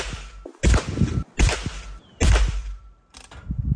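Henry H001 lever-action .22 rimfire rifle firing four shots in quick succession, each a sharp crack less than a second apart, then a fainter click near the end.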